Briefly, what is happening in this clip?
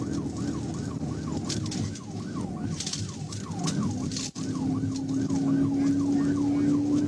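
Police car siren in a rapid yelp.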